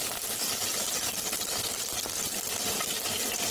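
Fresh curry leaves sizzling in hot oil with mustard and cumin seeds, dried red chillies and bay leaves, a steady frying hiss with fine crackling throughout: the spice tempering (phodni) being fried.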